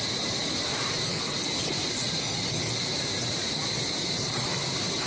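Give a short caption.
Steady chorus of insects, one even high-pitched buzz with no pauses.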